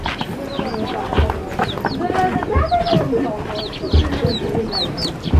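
Chickens clucking, with many short high chirps running through, over footsteps on a dirt path about once every second and a half.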